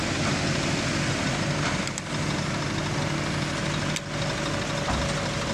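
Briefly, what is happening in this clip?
Heavy diesel machinery running steadily, its engine note shifting a few times.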